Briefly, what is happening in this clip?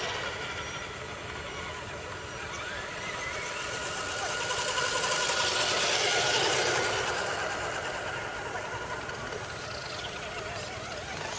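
Scale RC crawler trucks' electric motors and geared drivetrains whining as they crawl through a muddy rut, the pitch sliding up and down with the throttle.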